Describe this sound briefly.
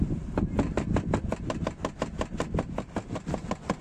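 Cleaver blade chopping rapidly on a wooden cutting board, mincing garlic.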